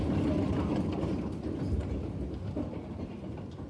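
An audience rising from auditorium seats: a dense shuffling and rustling with scattered small knocks, loudest at the start and fading over a few seconds.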